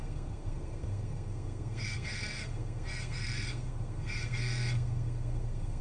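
Short buzzy high chirps in quick pairs, three times about a second apart, over a low steady hum.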